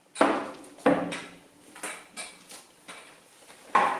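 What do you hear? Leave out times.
Irregular clinks and clatters of small hard objects being handled and set down.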